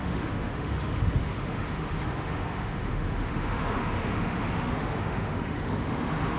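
San'in Shiba dog eating raw venison from a stainless steel bowl: chewing and licking at the meat, with a couple of knocks about a second in, over steady background noise.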